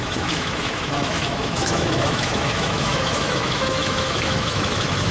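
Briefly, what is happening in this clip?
Maruti Gypsy open jeep's engine running steadily at low speed as it rolls slowly past.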